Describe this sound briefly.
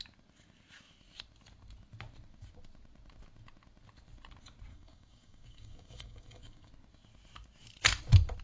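Plastic clicks and rubbing as a tripod quick-release plate is pushed into and pulled out of a tight-fitting 3D-printed mount again and again.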